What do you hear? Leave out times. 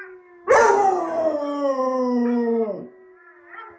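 Basset hound howling: a softer, steady moaning call first.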